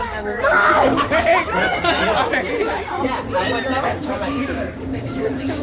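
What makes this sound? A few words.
chatter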